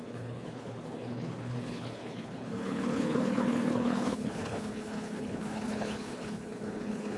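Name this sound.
outboard motor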